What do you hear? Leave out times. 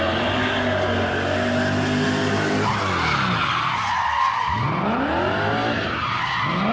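Drift cars' engines revving hard and falling back again and again.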